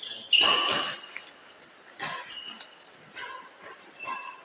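Badminton rally: several sharp smacks of rackets hitting the shuttlecock, mixed with short high-pitched squeaks of shoes on the court floor.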